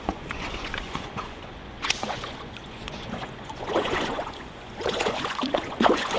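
A hooked rainbow trout splashing at the surface of a shallow creek as it is played toward the net, with water sloshing around the angler's wading legs. A sharp splash comes about two seconds in, and more splashing follows in the second half.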